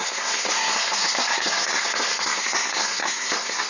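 Audience applauding: faint, scattered clapping that swells a little and thins out near the end.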